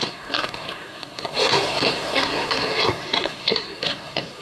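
Plastic toy horse figures tapped and shuffled over a gritty sand arena floor to act out a trot: a string of light clicks and scuffs, sparse at first, then quicker after about a second and a half.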